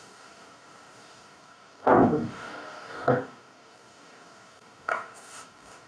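Two sharp wooden knocks about a second apart, the first the loudest, then a fainter knock near the end: wooden workpieces knocked or set down on a workbench.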